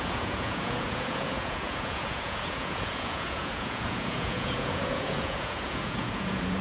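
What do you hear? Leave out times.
Steady city street traffic roar.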